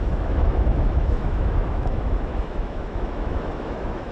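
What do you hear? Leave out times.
Wind buffeting the microphone over a steady low rushing roar, with no pitched tones.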